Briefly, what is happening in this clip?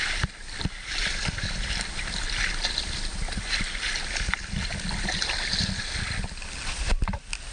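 Choppy seawater splashing and sloshing against a sea kayak as it is paddled, with a steady low rumble of wind on the microphone.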